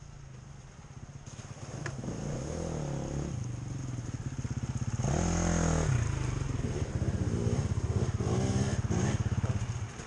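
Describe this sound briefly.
Off-road dirt bike engines.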